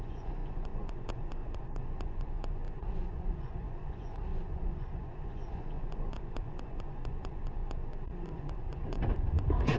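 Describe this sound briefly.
Car engine and road noise heard from inside the cabin through a dashcam: a steady low rumble.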